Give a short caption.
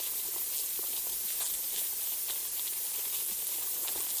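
Below-ground recording of soil life from a probe buried in the soil: a steady hiss dotted with many small clicks and crackles.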